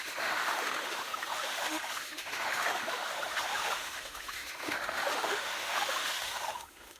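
Muddy water splashing and dribbling out through a plastic mesh basket as it is scooped through wet mud and lifted, three times, each spell a second or two long, then quieter near the end.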